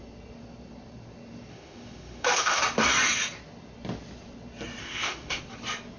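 A metal ladle dropped into a metal frying pan with a loud clatter and ringing about two and a half seconds in, followed by lighter clinks and knocks of the utensils and pan being shifted on the counter.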